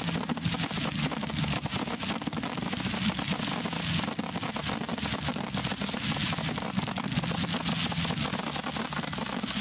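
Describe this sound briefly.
Ground fireworks going off continuously, shooting showers of sparks: a steady, loud rushing hiss thick with rapid crackles.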